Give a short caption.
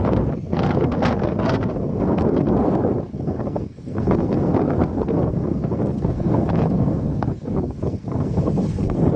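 Wind buffeting the camera's microphone.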